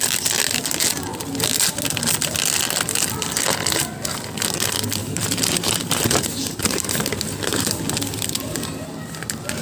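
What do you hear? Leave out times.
Clear plastic wrapping crinkling and tearing as it is peeled off a saint statue, in irregular crackles throughout.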